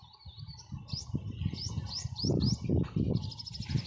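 Liquid glugging from a plastic can as it is poured into a small diesel pump engine, with three louder glugs about halfway through. Birds chirp over it with short rising calls and a quick trill near the end.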